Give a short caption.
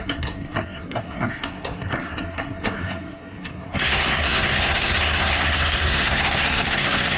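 Scattered metal clinks and knocks as a stainless steel blade is set in a press die.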